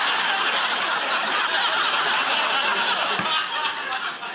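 Studio audience laughing loudly, easing off after about three and a half seconds.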